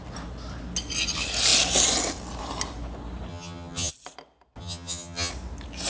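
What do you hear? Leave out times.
Noodle-eating sounds at a table: chewing and slurping, with utensils scraping and clicking against the bowl, over a steady low hum.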